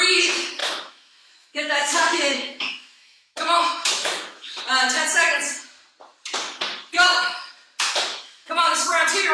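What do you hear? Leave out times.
A woman talking in short phrases throughout, with brief pauses between them.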